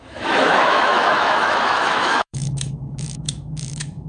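A loud breathy hiss lasting about two seconds that stops abruptly, followed by a low steady hum with about five sharp clicks.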